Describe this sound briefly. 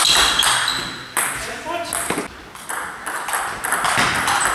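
Table tennis rallies: the celluloid ball clicking off the bats and bouncing on the table in a fast, irregular run of sharp pings.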